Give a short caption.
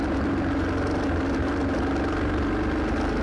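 A motor vehicle engine idling steadily, loud and close.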